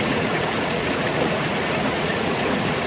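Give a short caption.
Shallow, rocky mountain stream running steadily over stones.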